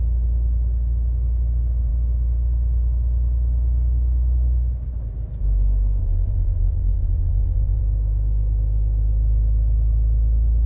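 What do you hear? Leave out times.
MAN TGX 470 truck's straight-six diesel and tyres droning steadily inside the cab while cruising on the motorway.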